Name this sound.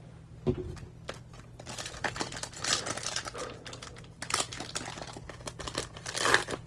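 card pack wrapper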